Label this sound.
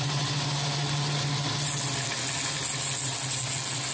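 belt sander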